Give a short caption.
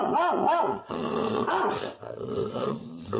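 A dog barking and growling at a black bear, almost without pause, in long runs broken by a few short gaps.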